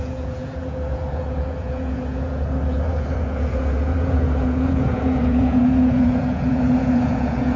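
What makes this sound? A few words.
vehicle engine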